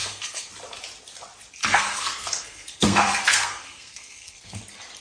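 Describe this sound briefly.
Water splashing in a shallow bathtub as a wet cat is washed by hand.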